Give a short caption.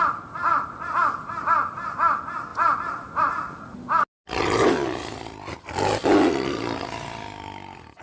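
A run of different animal calls, one after another. First comes a rapid, evenly repeated call.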